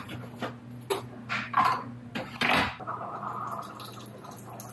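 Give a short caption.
Keurig single-cup coffee brewer being handled: a series of plastic clicks and knocks as its lid is worked.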